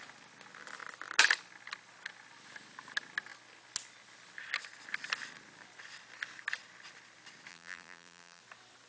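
Small scratches, scuffs and clicks of two-week-old kittens' claws catching in a terry-cloth towel as they crawl about, with a louder knock about one and a half seconds in.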